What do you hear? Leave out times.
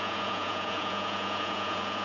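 Metal lathe running with a boring bar taking a light spring cut, a final pass at the same setting, inside a metal bore.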